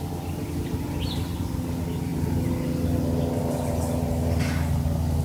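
Cessna light aircraft's propeller engine running overhead: a steady hum of several tones that grows gradually louder. A faint bird chirp comes about a second in.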